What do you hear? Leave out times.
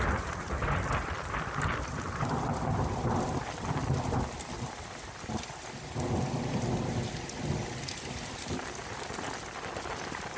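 Thunderstorm: steady heavy rain falling on a concrete pad.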